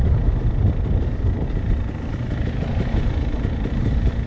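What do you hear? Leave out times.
Dirt bike engine running while being ridden along a dirt trail, a steady engine noise with its level swelling and dipping slightly.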